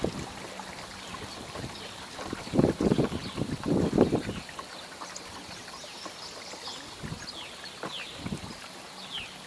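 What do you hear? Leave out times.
Kayak under way on open water.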